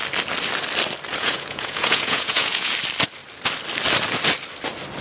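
Clear plastic polybag crinkling as a packed shirt is handled, a dense crackly rustle that dips briefly about three seconds in.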